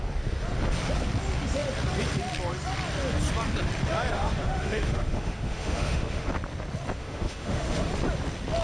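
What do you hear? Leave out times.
Storm wind buffeting the microphone: a loud, gusty rumble that rises and falls unevenly.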